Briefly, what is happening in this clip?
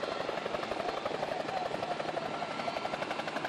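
Bell 47 piston helicopter flying in low and setting down, its rotor chopping steadily over the engine.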